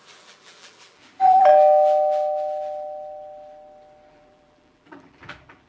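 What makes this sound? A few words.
doorbell chime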